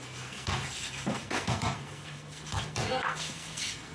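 A basketball bouncing on a concrete court as it is dribbled: about six sharp bounces at uneven spacing.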